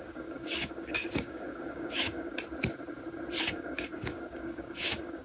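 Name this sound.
trading cards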